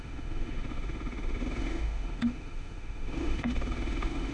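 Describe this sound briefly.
Dirt bike engine running at low to moderate revs on a trail ride, its pitch rising and falling with the throttle.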